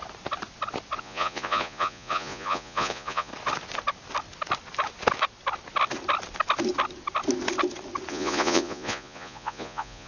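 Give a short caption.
Red-legged partridges calling.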